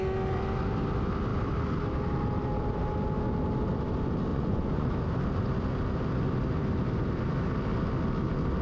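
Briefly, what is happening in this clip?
Honda XR250 Tornado supermoto's single-cylinder four-stroke engine at speed on track, heard from the rider's position.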